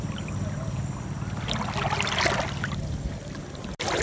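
Soft swishing and splashing of shallow seawater stirred by someone wading, swelling about two seconds in, over a low steady rumble; it breaks off abruptly near the end.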